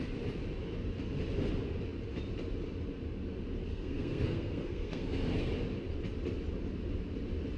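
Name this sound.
freight train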